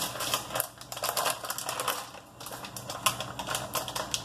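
Rapid, irregular small clicks and rustles of kitchen items being handled out of sight, busiest at the start and again from about two and a half seconds in.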